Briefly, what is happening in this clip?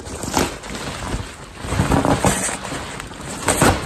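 Bubble wrap and thin foam packing sheet crinkling and rustling as they are pulled and handled to free a grille, with irregular sharp crackles.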